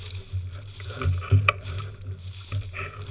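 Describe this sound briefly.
Footsteps crunching and rustling through dry, matted grass and brush, irregular and uneven. A low rumble runs under them.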